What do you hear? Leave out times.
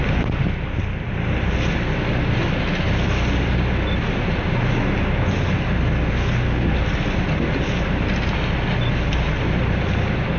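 Wind buffeting the microphone over the steady low drone of a boat's engine, with a few brief knocks.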